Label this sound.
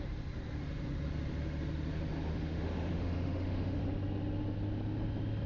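motorcycle engine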